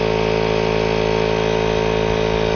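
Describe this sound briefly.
Electric air pump running steadily with an even hum, pushing air at about 110 PSI into a Tesla Model S's front air suspension to lift the sagged car.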